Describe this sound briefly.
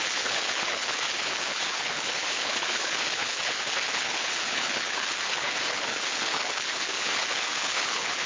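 Linked sets of colour-ball (彩珠) fireworks going off nonstop. Countless small pops and hisses run together into a dense, steady crackle like heavy rain, with no single big bang standing out.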